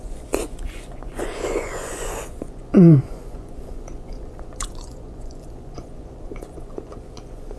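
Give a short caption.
Close-miked biting and chewing of soft seafood-boil food, a boiled egg among it, with breaths through the nose.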